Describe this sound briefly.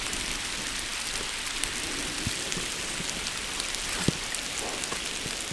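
Steady rain.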